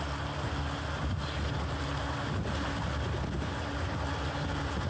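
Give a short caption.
Twin Honda four-stroke outboard motors running steadily as the speedboat moves under way, with a low, even engine drone under the rush of the churning wake.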